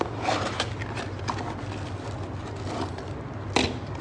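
Cardboard box and plastic-wrapped parts being handled on a wooden table: light rustling and small clicks, with one sharp knock near the end.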